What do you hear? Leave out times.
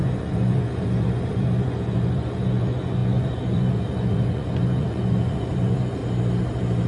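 Steady low hum of the rolled ice cream machine's refrigerated cold plate.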